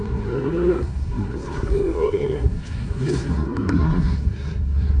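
Cattle mooing: three drawn-out calls of about a second each, the pitch rising and then falling within each call.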